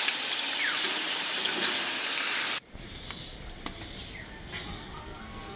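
Hot oil sizzling as deep-fried French fries are lifted from a wok in a wire spider strainer: a dense, even hiss that stops suddenly about halfway through. After it comes a much quieter background with a faint bird-like call near the end.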